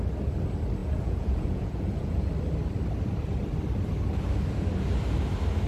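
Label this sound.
train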